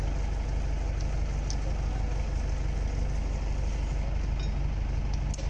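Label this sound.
engine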